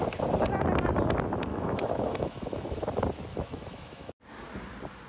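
Strong wind buffeting a phone's microphone in loud, gusty rushes. It cuts off abruptly a little past halfway, giving way to a much quieter background of road traffic.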